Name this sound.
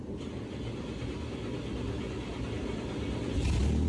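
car engine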